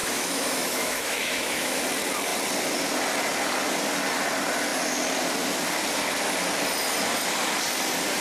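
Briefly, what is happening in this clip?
Steady crowd noise of a busy pedestrian street: a dense, even murmur of many people.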